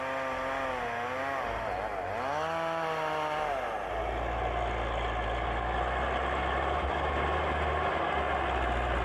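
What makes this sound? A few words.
tractor engine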